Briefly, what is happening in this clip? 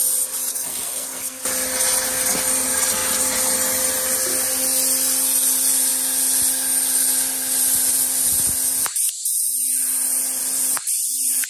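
Kapicon KP 40 pressure washer running with a steady motor hum while its water jet hisses against the tractor's wheel, linkage and gravel.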